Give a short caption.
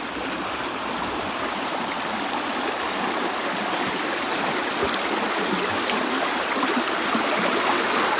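Creek water rushing and churning around fallen logs.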